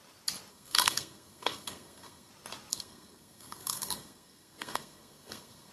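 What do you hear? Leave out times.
Close-up mouth sounds of someone biting and chewing crisp raw green sweet pepper: a run of sharp, irregular crunches.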